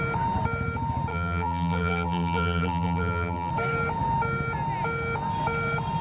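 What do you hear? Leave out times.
Level crossing warning hooter beeping in a fast, even pulse of one pitched tone, the signal that the gate is being closed for a train.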